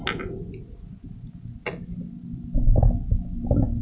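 Handling noise from a gooseneck lectern microphone being bent into position by hand: low thumps and rumbles, loudest about three seconds in and again just before the end, with a few light clicks.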